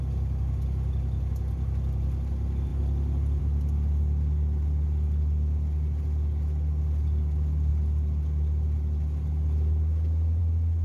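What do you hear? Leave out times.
Cessna U206F's six-cylinder piston engine and propeller running at low power while taxiing on the ground, a steady low drone.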